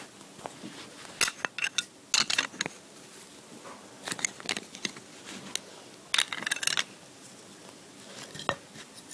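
Plastic toy building bricks clicking and clattering as they are handled, in a scattering of sharp clicks, the loudest about one and a half and two and a half seconds in.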